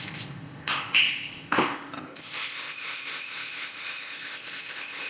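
Makeup setting spray misted onto a face to fix the makeup: two short spray puffs, then a steady spraying hiss lasting about three seconds.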